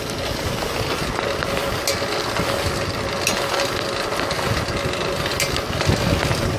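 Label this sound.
bicycle drivetrain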